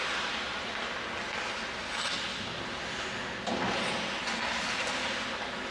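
Ice hockey in play: a steady hiss of skates cutting the ice over rink noise, with a sharp crack about three seconds in and a few smaller knocks.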